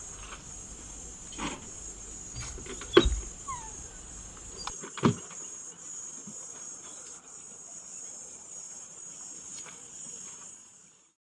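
Steady high-pitched chorus of insects, likely crickets, with a few sharp knocks, the loudest about three seconds in and another about five seconds in. Everything fades out near the end.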